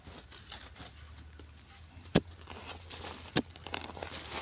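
Digging in dry, crumbly soil: earth scraped and crumbling with a steady rustle, broken by sharp knocks of the digging tool about two seconds in, a second later, and near the end.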